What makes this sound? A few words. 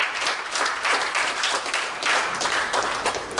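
applause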